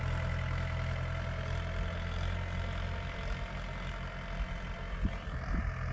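Mahindra 575 tractor's four-cylinder diesel engine running steadily at low revs as it pulls a plank leveller across a ploughed field, growing slightly fainter as the tractor moves away. A few short low thumps come near the end.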